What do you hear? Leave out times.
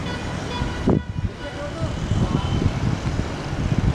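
Wind buffeting the microphone outdoors, with faint distant voices calling now and then.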